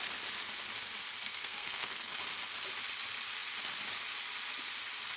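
Tuscan kale sizzling in a hot frying pan with onions and garlic, a steady hiss as it hits the oil.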